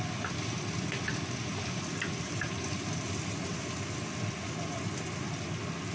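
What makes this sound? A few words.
spatula and wok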